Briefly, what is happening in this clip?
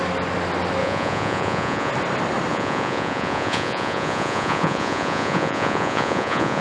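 Caterpillar 329E hydraulic excavator running under load as it digs.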